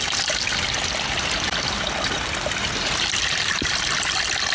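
A little stream trickling faintly, with one soft knock just before four seconds in.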